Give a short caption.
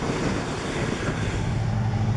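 Running noise of a moving passenger train heard from a coach, a dense rattle with wheel clatter.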